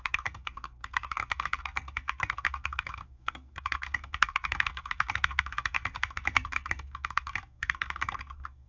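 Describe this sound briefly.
Fast touch-typing on a full-size GMMK mechanical keyboard fitted with lubed Glorious Panda tactile switches and ABS SA-profile keycaps.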